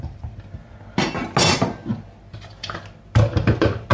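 Kitchen knife knocking in a food chopper's bowl of cut tomato and pepper and being laid on the worktop, with a pair of sharp knocks about one and a half seconds in. In the last second the chopper's plastic lid clatters as it is fitted onto the bowl.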